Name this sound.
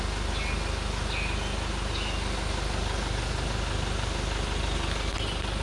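background noise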